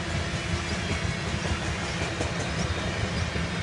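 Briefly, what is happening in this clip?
Freight train of covered grain hopper cars rolling past: a steady rumble of steel wheels on rail, with frequent short clicks and knocks from the wheels and cars.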